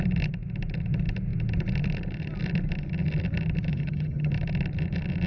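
Car engine running hard, heard from inside the cabin while driving fast on a gravel road, with many sharp clicks of gravel stones striking the underside.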